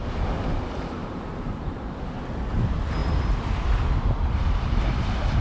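Small waves washing onto a sandy beach, with wind blowing on the microphone and making a steady low rumble.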